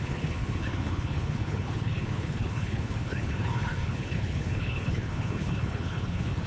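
Dense scooter and motorbike traffic on a wet city street: small engines running steadily in a low rumble, with the hiss of tyres on wet asphalt. A few faint short tones sound through it.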